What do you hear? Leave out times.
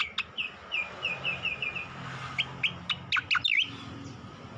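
Striated grassbird singing.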